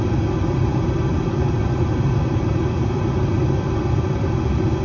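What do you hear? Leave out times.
Steady cabin noise of an airliner in flight: a deep engine and airflow rumble heard through the window seat.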